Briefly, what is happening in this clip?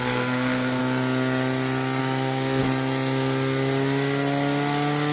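Portable fire pump engine running hard at high revs while it pumps water to the hose lines, its pitch creeping slowly upward.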